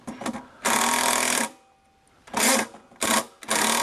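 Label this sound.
drill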